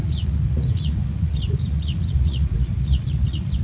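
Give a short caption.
Chickens calling in the background, with about four drawn-out calls spread through.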